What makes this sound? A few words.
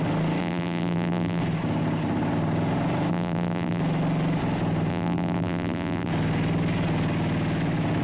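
motorcycle engine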